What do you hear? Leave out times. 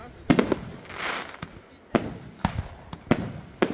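Aerial fireworks bursting in a running display.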